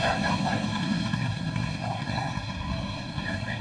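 Steady low rumble of engines, with short snatches of people's voices over it and a steady thin electrical whine in the recording.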